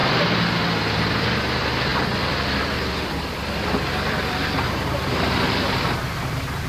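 Car engines running and tyres rolling as cars drive along a dirt track and pull up, an even road-and-engine noise.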